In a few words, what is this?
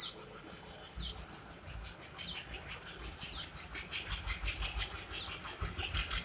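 bird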